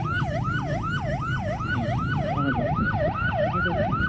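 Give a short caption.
Police vehicle siren on a fast yelp.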